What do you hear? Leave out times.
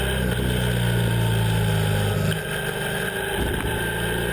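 BMW R 1150 GS boxer twin engine running while riding, its note rising and falling with the throttle, over steady wind and road rush.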